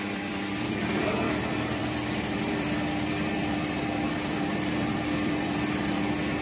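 Large Mitsubishi 1050-ton plastic injection molding machine powered on, giving a steady hum. A short hiss comes near the end.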